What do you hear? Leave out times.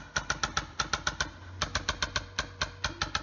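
Technifor Impact EZ pneumatic dot peen marker, its stylus hammering a rapid train of sharp taps into a cylindrical part as it marks a Data Matrix code.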